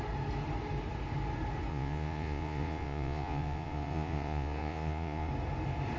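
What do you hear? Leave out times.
Dubai Metro Red Line train running at speed on elevated track, heard from inside the car: a steady low rumble with a steady whine over it.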